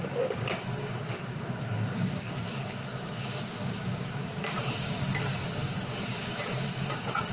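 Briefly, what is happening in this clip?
Diced pumpkin frying in oil in a non-stick pan on a gas stove, stirred with a metal spatula that scrapes and taps against the pan several times, over a steady low hum and hiss.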